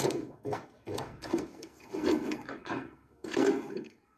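Electric sewing machine stitching, stopping just after the start; then fabric is pulled from under the presser foot and handled, with irregular rustling and rubbing and a thump about three and a half seconds in, the loudest sound.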